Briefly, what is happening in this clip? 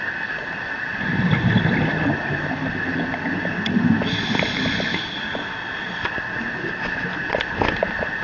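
Underwater recording of a scuba diver breathing through a regulator.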